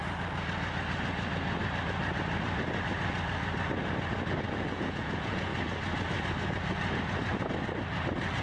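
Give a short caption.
GE C36-7i diesel-electric locomotive's diesel engine working as it pulls a freight train away from a standstill at walking pace: a steady, deep engine drone that grows slowly louder as the locomotive draws near.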